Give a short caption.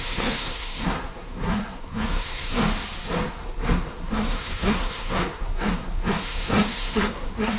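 Midland 4F 0-6-0 steam locomotive 43924 pulling away under load.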